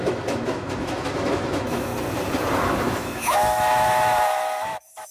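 Steam locomotive hissing steam, then its whistle sounds about three seconds in: a steady chord of several tones held for about a second and a half before cutting off suddenly, followed by a single knock.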